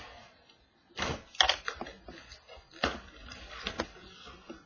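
A cardboard shipping case being handled and opened on a table: a few sharp knocks and scrapes of cardboard, the loudest about one and a half seconds in and again near three and four seconds.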